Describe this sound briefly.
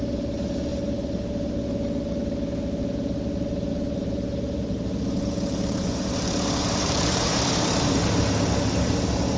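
High-pressure water spray from a Mark VII ChoiceWash XT touchless car wash hitting the car, heard from inside the cabin.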